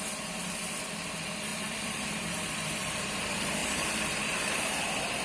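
A motor running steadily: an even low hum under a constant hiss.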